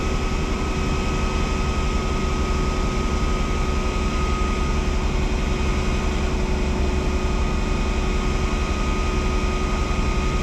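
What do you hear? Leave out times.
Bell 47 helicopter's piston engine and two-blade main rotor running at climb power after takeoff.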